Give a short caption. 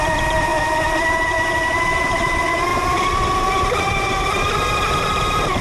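Radio-controlled race boat's motor running at speed, heard from on board with water rushing against the hull.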